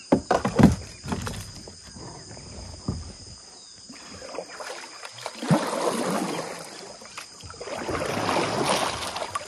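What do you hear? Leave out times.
A steady high insect drone.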